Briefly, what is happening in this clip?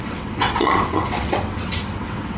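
Hard plastic toy tractor loader handled and set down on a hard floor: a few light clicks and clatters.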